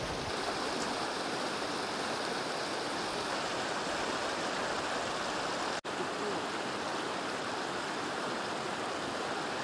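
Fast river water rushing over stones and rapids, a steady even rush that drops out for an instant about five and a half seconds in.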